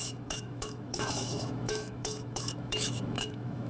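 A spatula scraping and knocking against a stainless steel mixing bowl as cake batter is scraped out into a pie dish: a dozen or so irregular clinks and taps with a short metallic ring.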